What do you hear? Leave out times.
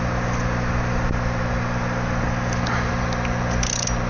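Scattered metallic clicks and knocks from tools and parts being handled on a manual transmission casing, over a steady low hum.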